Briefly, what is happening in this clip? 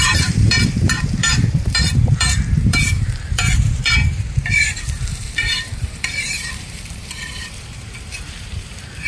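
Metal spatula scraping and tapping rapidly on a large iron pan as chopped onions, tomatoes and curry leaves sizzle in oil.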